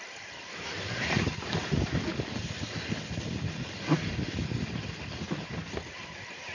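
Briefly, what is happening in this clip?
Traxxas TRX-4 RC crawler's tyres crunching and crackling over dry leaves and dirt, with no engine-sound module running.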